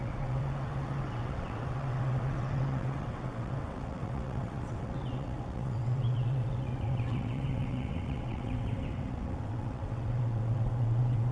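Woodland birdsong: scattered short high chirps and a rapid trill of repeated notes lasting a couple of seconds from about six seconds in, over a steady low hum.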